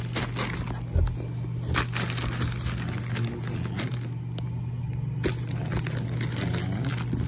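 Cardboard box flaps and a plastic mailer bag being handled: irregular rustling and crinkling with scattered sharp clicks and crunches, the sharpest near the start, over a steady low hum.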